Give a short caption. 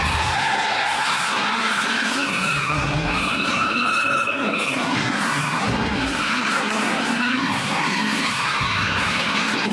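Nissan 240SX's swapped Infiniti Q45 V8 revving up and down again and again while the rear tyres squeal and skid continuously through a drift.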